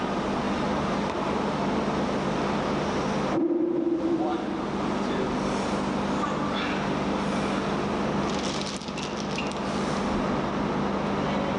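Steel chains hung on a loaded bench-press barbell clinking and rattling as the bar is unracked and moved, most clearly in the last few seconds, over a steady gym background noise with a constant low hum.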